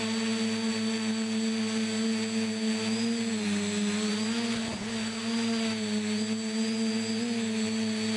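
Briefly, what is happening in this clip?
RC quadcopter's electric motors and propellers buzzing, heard from the camera mounted on the craft: a loud, steady hum whose pitch dips and recovers a few times as the throttle changes.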